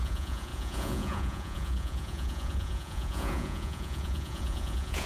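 Loud, steady low rumble like an engine running, broken by three short noisy bursts: about a second in, around three and a half seconds in, and near the end.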